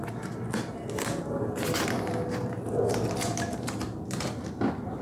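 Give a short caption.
Art materials being handled at a table, a brush and a watercolour paint box among them: a scatter of light clicks and taps with some soft rustling between them.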